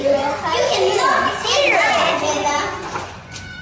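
Young children's voices talking and calling out, one voice swooping sharply up and down in pitch about halfway through, then dropping to quieter room sound in the last second.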